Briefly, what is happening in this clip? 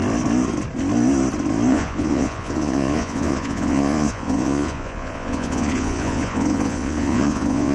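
Dirt bike engine ridden off-road, its revs rising and falling continually as the throttle is worked and released.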